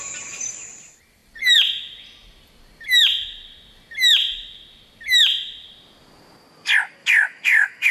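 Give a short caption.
A run of different forest bird calls.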